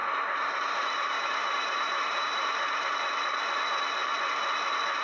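Sound decoder of an HO scale Broadway Limited Paragon 2 model of an EMD SW7 diesel switcher playing its diesel engine running sound through the model's small speaker: a steady, even engine noise with a hissy edge.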